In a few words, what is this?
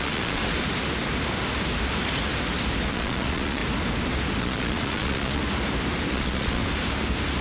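waterfall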